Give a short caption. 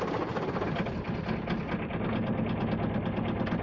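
Aixam Mega Multitruck van's small Kubota two-cylinder diesel engine heard from inside the cab.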